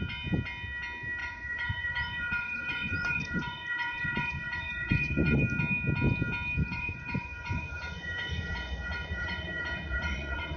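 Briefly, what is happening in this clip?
Railroad grade-crossing bells ringing steadily as a freight train approaches.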